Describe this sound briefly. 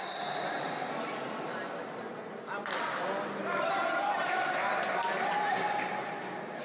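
Shouts and voices echoing in a large sports hall.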